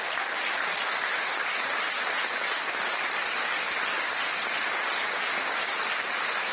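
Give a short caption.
A large theatre audience clapping in steady, sustained applause for the bows.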